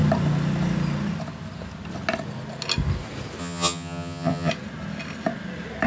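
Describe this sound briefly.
Small metal clicks and ticks at uneven intervals as the hook assembly of a Juki DDL-8700 industrial sewing machine is handled and set in place.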